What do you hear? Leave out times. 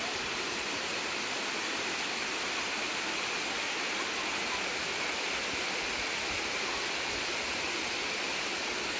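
Shallow creek water rushing and splashing over flat bedrock ledges and small cascades, a steady watery rush.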